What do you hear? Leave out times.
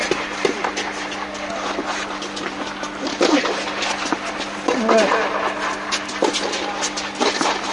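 A tennis rally on a clay court.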